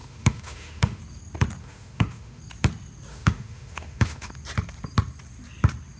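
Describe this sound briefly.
A basketball bouncing on concrete.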